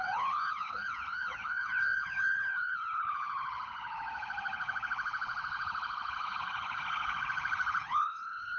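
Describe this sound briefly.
Sirens of a passing fire engine and ambulance sounding together, overlapping and switching between slow rising-and-falling wails and fast yelps.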